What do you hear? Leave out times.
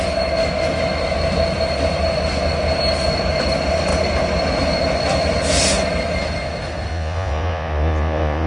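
BNSF diesel freight train passing close by: locomotive engines rumbling and steel wheels rolling on the rails.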